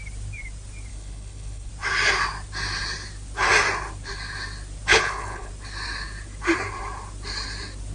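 A young woman panting hard, out of breath after running: about eight heavy gasping breaths, roughly one a second, starting about one and a half seconds in.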